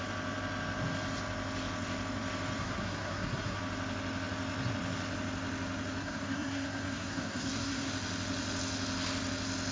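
Steady hum of an oxygen facial machine's compressor, with the hiss of air from its airbrush-style oxygen spray gun misting a water-based product onto the skin. The hiss gets louder about three-quarters of the way through.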